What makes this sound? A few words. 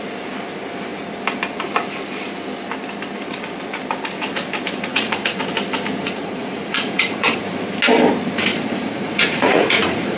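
cable handling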